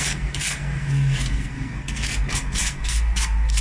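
Hands handling paper craft pieces: thin tissue paper rustling and being pulled away, with irregular light clicks and scrapes against paper boxes, over a low steady hum.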